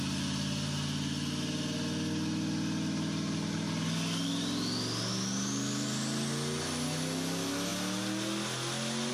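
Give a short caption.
Twin-turbocharged 427 LS V8 of a C5 Corvette pulling on a chassis dyno at up to about 17 pounds of boost.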